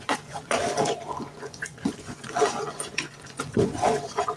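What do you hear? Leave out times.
A long spoon stirring thick, leafy soup in a large metal pot: faint, irregular squelching and scraping strokes with occasional sharper knocks of the spoon against the pot.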